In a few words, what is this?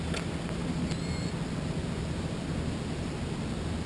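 bird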